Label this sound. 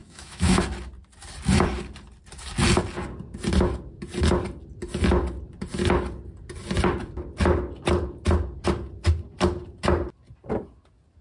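knife chopping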